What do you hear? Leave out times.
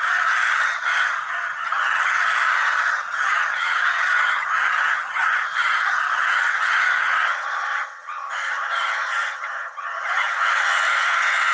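Crows cawing, a continuous chorus of many calls.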